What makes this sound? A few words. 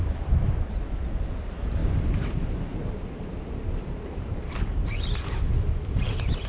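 wind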